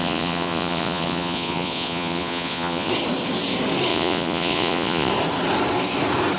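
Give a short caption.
F-16 fighter jets' turbofan engines running on the ground.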